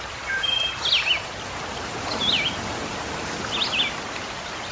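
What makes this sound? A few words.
bird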